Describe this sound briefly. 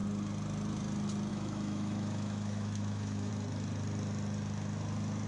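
Walk-behind petrol lawn mower engine running steadily at full speed while mowing grass, with slight dips in its low hum now and then.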